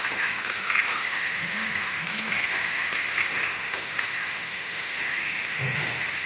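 Sliced capsicum and onion sizzling steadily in hot oil in a metal kadhai, with a few light scrapes and taps of a metal spatula as the vegetables are stirred.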